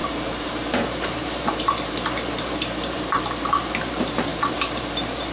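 Wooden stir stick stirring a carpenter's glue and water mix in a small glass jar, with a scattering of light clinks as the stick taps and scrapes the glass.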